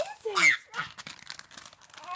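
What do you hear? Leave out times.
A toddler squealing and babbling excitedly.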